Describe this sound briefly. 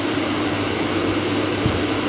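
Steady background hum and hiss, even throughout, with no distinct events.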